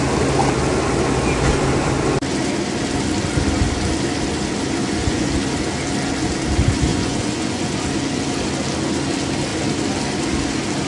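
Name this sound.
simmering curry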